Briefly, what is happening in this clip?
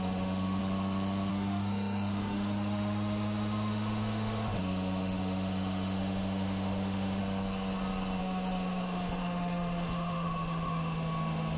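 Yamaha MT-09 Tracer's 847 cc three-cylinder engine through an Akrapovic titanium full exhaust, heard from the saddle under way. The engine note climbs steadily in pitch as the bike accelerates.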